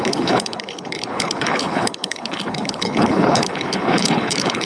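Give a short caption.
Bicycle rolling over a rough, gravelly road: tyres crackling on the loose surface and the bike rattling, with many sharp clicks and a rushing noise that swells and fades.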